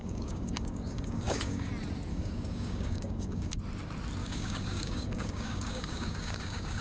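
Steady low wind rumble on the microphone over open water, with three sharp clicks from handling a baitcasting rod and reel.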